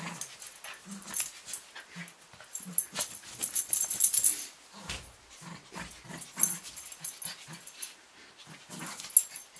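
Cavalier King Charles Spaniel puppy tugging at a sock on a person's foot, giving many short low play growls amid scuffling and rustling.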